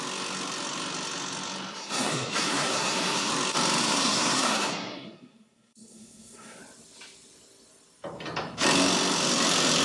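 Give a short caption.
Impact wrench hammering as it runs a front suspension strut rod nut up tight. It goes in long runs.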